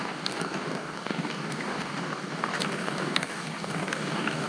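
Steady rain falling on the lake surface, an even hiss with many scattered close raindrop ticks.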